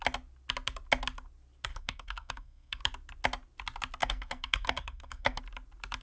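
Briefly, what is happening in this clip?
Stylus tapping and scraping on a tablet's glass screen while drawing: a quick, dense run of clicks and scratches with a few short pauses.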